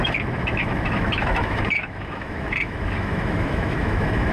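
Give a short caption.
Wind on the microphone and steady road noise during the downhill ride.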